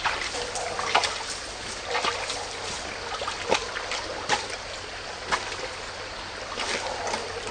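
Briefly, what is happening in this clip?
Shallow stream water sloshing and trickling as a person moves and works in it.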